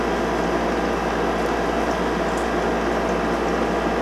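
Steady room noise: an even hiss over a low hum, with no distinct events standing out.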